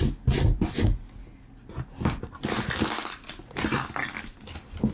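A cardboard box and its packing being handled: a run of irregular rustles, scrapes and knocks, with a longer rasping stretch about two and a half seconds in.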